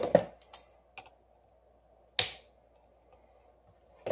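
Small clicks and taps of hands working double-sided adhesive tape onto a phone's metal frame on a wooden board. There is a cluster of clicks at the start, a few scattered ticks, one louder, sharp scratchy sound about two and a half seconds in, and another click near the end.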